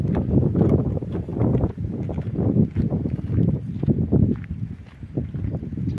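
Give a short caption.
Uneven low rumble of wind and handling noise on a hand-held phone microphone.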